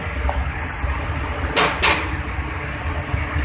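Two sharp knocks about a third of a second apart near the middle, from kitchen items being handled at a stainless-steel counter. A steady low hum runs underneath.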